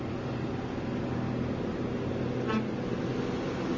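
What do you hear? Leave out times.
Street traffic dominated by a truck's diesel engine running steadily, with motorbikes and cars passing.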